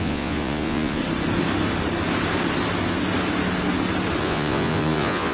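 Snowmobile engine running at a steady pitch, its sound shifting shortly before the end.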